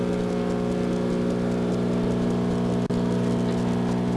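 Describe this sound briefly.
Steady low hum under a light, continuous patter of bubbling water from an aquarium's air-driven box filter.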